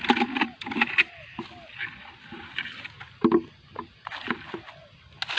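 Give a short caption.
Footsteps crunching on dry leaf litter and brushing through low undergrowth, in uneven bursts.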